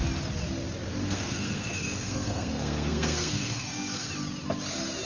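Cordless drill-driver running, backing out the screws that hold a flat-screen TV's back cover.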